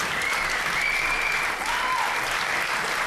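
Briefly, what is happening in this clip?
Audience applauding steadily at a curtain call.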